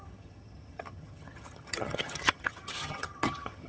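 A domestic cat's short meow just at the start. From about two seconds in come rustling and several knocks, with a faint drawn-out cry under them.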